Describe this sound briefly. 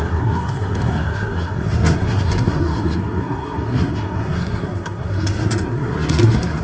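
Class 399 Stadler Citylink tram-train running along the track, heard from the driver's cab: a steady wheel-on-rail rumble with a faint whine from the drive and scattered clicks as the wheels pass over rail joints.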